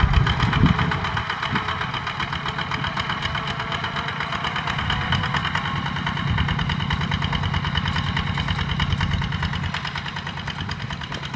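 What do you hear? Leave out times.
Kubota ZT140 single-cylinder diesel engine of a two-wheel walking tractor, chugging steadily with an even run of firing pulses as it pulls a plough through the soil.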